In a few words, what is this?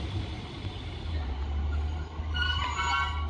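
train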